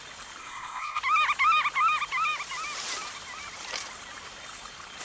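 A bird calls a quick run of short rising-and-falling notes, about five a second, starting about a second in and lasting under two seconds. It is followed by a few faint clicks.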